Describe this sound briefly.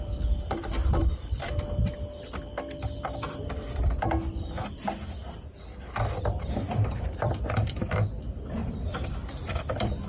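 Irregular metallic clicks and taps of hand tools and bolts as a cover is fitted to the engine, some in quick clusters of a few clicks.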